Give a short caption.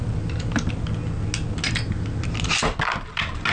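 A few scattered clicks.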